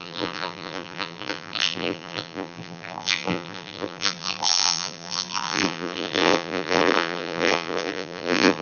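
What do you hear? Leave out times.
Close-miked crunching and chewing of potato chips and a grilled cheese sub, an irregular stream of crisp crackles.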